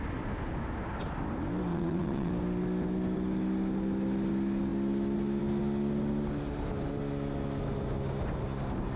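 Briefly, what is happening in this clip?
Mondial SFC 50 cc scooter engine running under way, with wind rushing over the microphone.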